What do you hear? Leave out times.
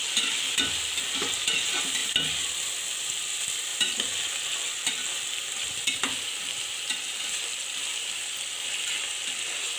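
Chopped beans, carrots and potato sizzling in hot oil in an aluminium pressure cooker while being stirred with a spatula. The steady frying hiss is broken by scattered sharp scrapes and knocks of the spatula against the pot.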